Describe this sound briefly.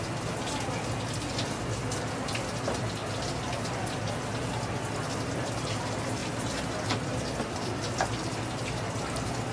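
Tap water running in a thin stream and splashing onto a geoduck and the hands rinsing it, a steady splatter with many small wet ticks.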